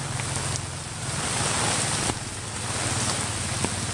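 Heavy rain pouring onto a paved street, a loud, steady hiss of water striking pavement with scattered sharper drop ticks. A low vehicle engine hum runs faintly underneath.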